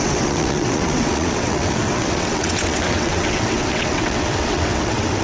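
Steady outdoor background rumble, with a brief cluster of sharp clicks about three seconds in and a few fainter ticks just after.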